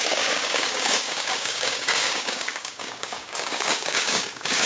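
Browned, flour-dredged beef cubes being added to a hot pot of onions, tomato paste and diced tomatoes, sizzling and crackling as they go in, with a brief lull near the end.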